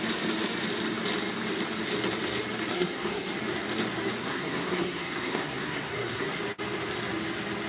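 Countertop blender running steadily at high speed, blending ice and sweet tea into a slushy frozen drink.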